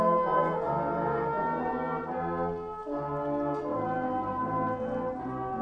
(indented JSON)
{
  "title": "Speeches and Brass Band Bad Orb Part 2 - 2018 Gedenken an das Progrom 1938 Teil 2",
  "date": "2018-11-09 18:25:00",
  "description": "Brass band and speeches in front of the former synagoge to commemorate the progrom in 1938 that expelled the jews from the small town Bad Orb, this year with a reflection on the World War One. Part two.\nRecorded with DR-44WL.",
  "latitude": "50.23",
  "longitude": "9.35",
  "altitude": "177",
  "timezone": "Europe/Berlin"
}